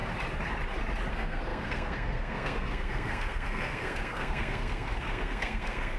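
Power looms running: a loud, steady, dense mechanical clatter.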